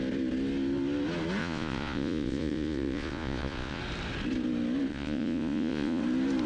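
Off-road motorcycle engine running under riding load, its note holding steady, then rising and falling with the throttle several times, over a steady rushing noise.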